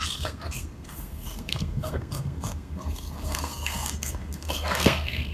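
Crinkling and crunching as a toddler handles and mouths a small plastic packet: a run of short, crackly noises, with a louder burst about four and a half seconds in.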